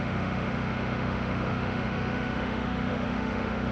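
A small engine running steadily at a constant speed, an even hum with no change in pitch.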